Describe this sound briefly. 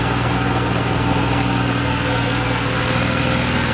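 Mercedes 190E's 2.6-litre M103 straight-six idling steadily on its own on a newly wired standalone EFI engine management system, running smoothly.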